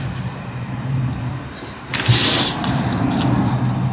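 Origami paper being handled and folded by hand: faint rustles and ticks, with one louder brief swish of paper sliding about two seconds in as a flap is brought down and creased.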